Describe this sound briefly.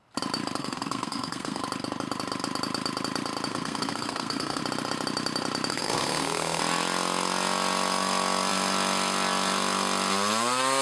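O.S. GT33 33cc single-cylinder two-stroke gasoline engine with an 18x8 propeller, hand-started by flipping the prop.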